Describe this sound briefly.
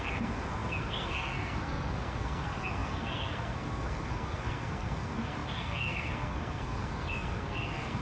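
Small birds chirping in short, scattered calls over a steady low background hum.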